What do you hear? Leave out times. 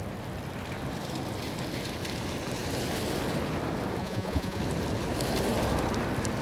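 Steady rain with cars passing on a wet road, their tyres hissing through the water.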